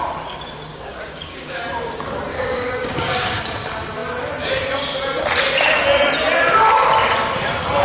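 A basketball being dribbled on a hardwood court in a large, echoing gym, with players' voices calling out on the court and a few high sneaker squeaks. The sound grows louder as the play goes on.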